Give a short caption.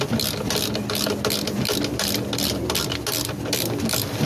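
Ratchet wrench clicking in a quick, steady run as it works a bolt, loosening the lower mounting bolt of the alternator so the alternator can swing and free the belt.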